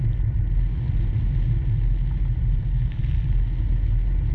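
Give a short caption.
Wind rushing over the microphone of a camera riding with a parasail, a steady low rumble.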